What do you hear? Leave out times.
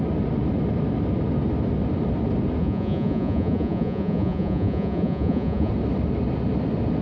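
Cabin noise of an Airbus A320 climbing out at takeoff power, heard from a seat over the wing. The engines and the rushing airflow make a loud, steady, deep noise, with faint steady engine tones above it.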